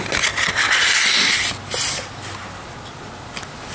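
A stack of Topps baseball cards being handled: a few quick card snaps, then a short papery swish of cards sliding against each other about a second in.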